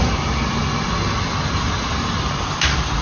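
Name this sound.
gas stove igniter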